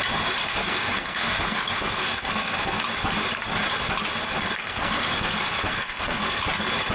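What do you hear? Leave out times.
Ruston Hornsby stationary diesel engine running steadily, driving a flat belt and line-shaft pulleys to a water pump, with a fast, even metallic clatter and a faint steady high whine.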